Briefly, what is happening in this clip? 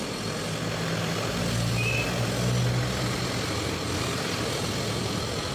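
Handheld gas-canister torch flame burning steadily while brazing copper refrigeration pipe at a fridge compressor, a constant hiss with a low rumble that swells a few times.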